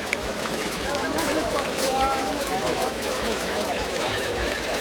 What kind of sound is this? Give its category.
Soundscapes > Nature